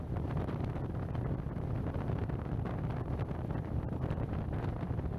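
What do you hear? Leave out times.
Steady wind rush on a helmet-mounted microphone while riding a SYM Maxsym TL 508 maxi-scooter at a constant road speed, with a low drone from the engine and road underneath.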